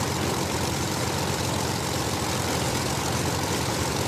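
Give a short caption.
The two Rolls-Royce Merlin V-12 engines of a de Havilland Mosquito run steadily on the ground with their propellers turning, a continuous deep drone.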